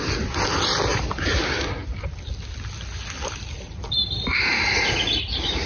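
Soft brushing and rustling of a hand sliding over the scales of a landed common carp lying on landing-net mesh, with louder swishes about a second in and around five seconds in.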